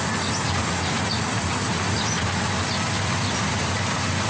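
Sawmill band saw running steadily with a low hum and an even hiss while a wooden plank is fed along its blade.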